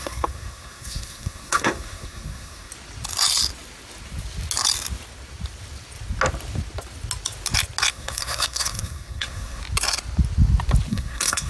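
A metal spoon clicking and scraping against a bowl, a tray and a plastic jug as chili-salt seasoning is spooned onto fried chicken wings. Scattered light clicks are broken by a couple of short rustling scrapes.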